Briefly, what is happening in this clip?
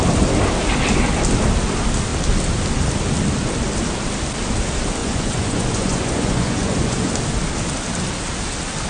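Thunderstorm: steady rain falling, with rolling thunder.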